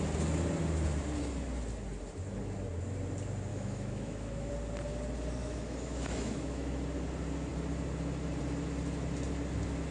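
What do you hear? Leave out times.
Interior of a Hong Kong public light bus (minibus) under way.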